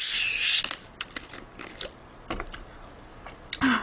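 Plastic Coca-Cola bottle being twisted open: a sharp hiss of escaping carbonation lasting under a second, then scattered small clicks from the cap and bottle, and a short louder noise just before the end.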